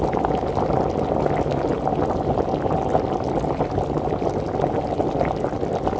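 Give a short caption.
Coconut-milk stew of banana heart and dried fish simmering in a pan: a faint, steady bubbling with many small pops.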